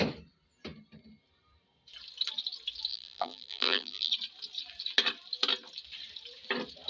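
Two sharp knocks against a steel wok, then, about two seconds in, garlic and onion start sizzling in hot cooking oil, with a spatula repeatedly clattering and scraping against the wok as they are stirred.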